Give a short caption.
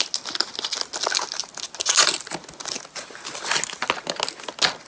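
Toybox surprise packets' plastic wrappers being torn open and crumpled by hand: irregular bursts of crinkling and sharp crackles.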